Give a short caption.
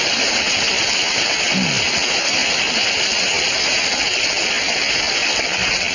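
A steady, loud hiss-like noise that masks everything else, with faint voices underneath.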